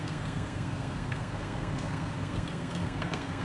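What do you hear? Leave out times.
Cutlery cutting and scraping through syrup-covered hotcakes in a cardboard takeout box, giving small scattered clicks and scrapes over a steady low hum.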